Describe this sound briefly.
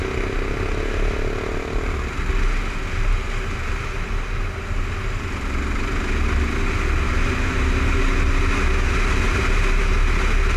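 Kawasaki KLR 650's single-cylinder four-stroke engine running at a steady cruise on a gravel road, heard from the rider's seat with a heavy, uneven low rumble of wind on the microphone. It swells slightly a few times as the throttle or speed changes.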